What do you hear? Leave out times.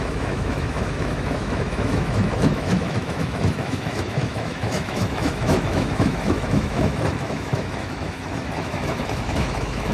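Rock crusher running.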